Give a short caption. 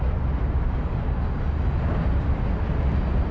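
Two EMD diesel-electric freight locomotives, an SD70M and an SD70ACe, each with a 16-cylinder two-stroke 710 engine, running past with a steady, heavy low rumble.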